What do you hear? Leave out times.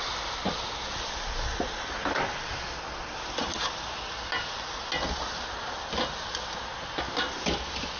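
Lamb pieces sizzling steadily as they brown in a cast iron wok, with scattered sharp knocks and clinks of metal tongs against the meat and wok.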